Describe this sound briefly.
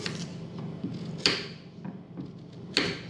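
Tap water running into a stainless steel sink as a carrot is rinsed under it by hand.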